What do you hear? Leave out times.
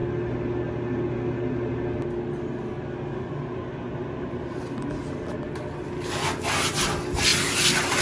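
A hand rubbing and pressing down glass-bead vinyl wallcovering on a wall.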